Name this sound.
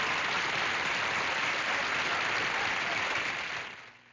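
audience applause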